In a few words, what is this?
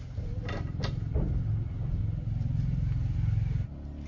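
engine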